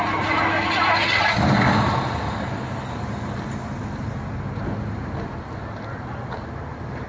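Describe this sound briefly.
Car engines running at idle in a lot.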